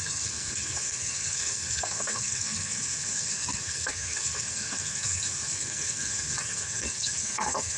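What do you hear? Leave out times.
Oil sizzling steadily in a wok on a wood fire.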